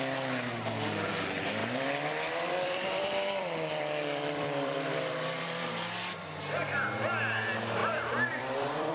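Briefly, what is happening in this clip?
Demolition derby cars' engines revving up and falling back over and over as the cars drive and ram on a dirt arena.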